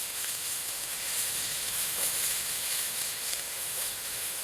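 Chicken of the woods mushroom and red onion sizzling steadily in a frying pan over high heat.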